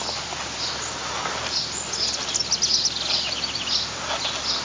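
Wren singing: scattered high chirps and, about two seconds in, a rapid trill of notes falling in pitch, over a steady outdoor background noise.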